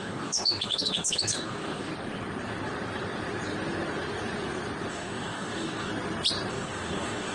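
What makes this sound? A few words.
finch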